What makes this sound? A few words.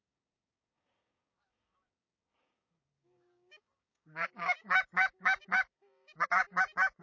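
goose call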